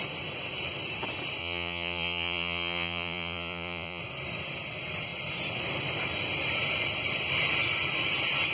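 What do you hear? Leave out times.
Loaded iron-ore hopper wagons of a freight train rolling past, a steady hiss of steel wheels on rail.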